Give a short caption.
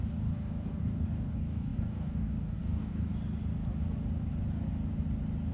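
Steady low rumble with no clear beat, a few faint short high chirps above it.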